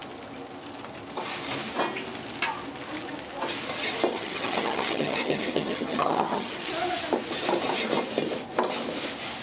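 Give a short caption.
Egg and rice sizzling in a wok as they are stir-fried, with a metal ladle repeatedly scraping and knocking against the wok.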